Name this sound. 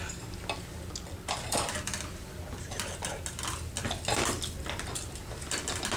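metal hardware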